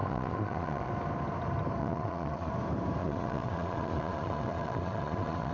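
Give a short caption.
Electric dirt bike riding at a steady cruising speed: the motor and drive's steady whine over dense wind and tyre-on-asphalt noise.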